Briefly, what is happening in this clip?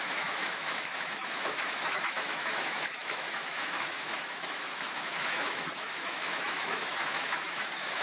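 Heavy rain falling steadily, a dense even hiss with many drops pattering on roofs and hard surfaces.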